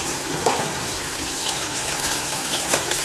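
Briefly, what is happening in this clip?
AQUA AQW-GS70H top-loading washing machine filling its tub with water: a steady rush of inflowing water.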